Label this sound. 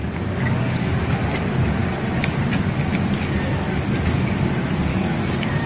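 background rumble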